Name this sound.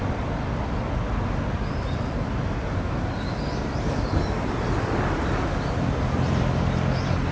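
bird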